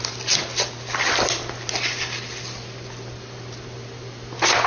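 Pages of a book and loose papers being handled and turned, a few short crisp rustles spread through, over a steady low hum.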